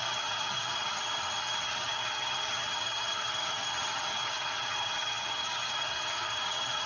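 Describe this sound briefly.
Makita RT0700C trim router on a CNC machine, spinning a 6 mm two-flute cutter through plywood 3 mm deep at 1600 mm/min. It makes a loud, steady high whine over the cutting noise.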